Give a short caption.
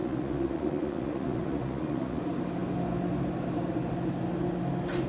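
JR East 485-series electric train pulling slowly out of a station, its running equipment giving a steady hum.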